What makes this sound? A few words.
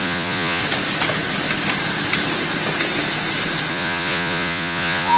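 ambience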